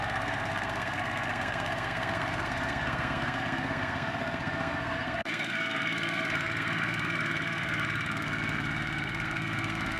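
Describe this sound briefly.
Two-wheel tractor's single-cylinder diesel engine running steadily under heavy load, hauling a loaded trailer through deep mud and puffing black smoke.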